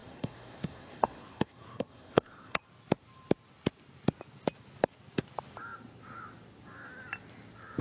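A heavy stone pestle pounding cloves and cinnamon in a stone mortar, sharp strikes about two and a half a second that stop about five and a half seconds in. A few bird calls follow.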